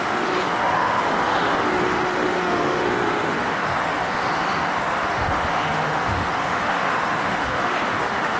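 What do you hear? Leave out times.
Steady background hiss of ambient noise.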